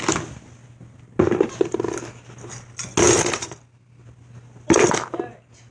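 Handling noise: a handheld phone bumping and rubbing against toys, in four short bursts about a second and a half apart, with quieter rustling between.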